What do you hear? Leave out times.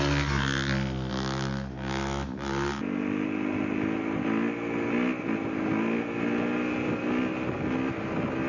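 Dirt bike engine running hard and being revved, its pitch rising and falling as it accelerates and eases off. There are several abrupt cuts between takes.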